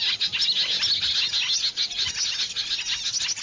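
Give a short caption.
A dense, mixed chorus of small songbirds, bulbuls and flycatchers, chirping and twittering rapidly over one another, as in a looped bird-lure (pikat) recording.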